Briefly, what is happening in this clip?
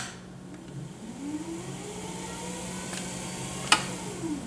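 Power wheelchair drive motor, throttled from an RC transmitter, whining up in pitch as it speeds up and back down as it slows, over a steady electrical hum.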